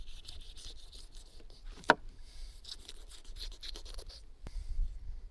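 Fillet knife sawing through a barracuda, cutting it into chunks, with rapid back-and-forth scraping strokes and a sharp click about one and a half seconds in.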